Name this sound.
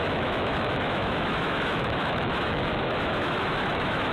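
wind noise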